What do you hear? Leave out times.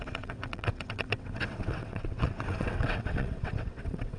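Rustling, scraping and knocking of the camera rubbing against clothing, with wind buffeting the microphone over the flowing river water.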